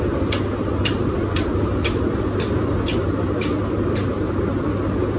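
A quick series of lip smacks from kissing: about nine short, sharp smacks, about two a second, stopping a little past three and a half seconds in, over a steady low room hiss.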